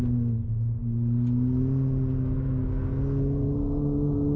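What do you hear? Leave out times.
Ford Fiesta ST180's turbocharged 1.6-litre four-cylinder engine, with a 3-inch Gravity Performance exhaust and ITG intake, heard from inside the cabin under track driving.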